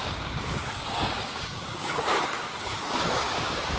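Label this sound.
ocean waves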